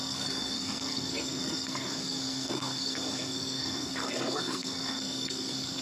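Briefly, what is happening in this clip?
Steady high-pitched chorus of insects in grass, without a break. Over it come faint scattered short sounds from a man doing push-ups on the grass.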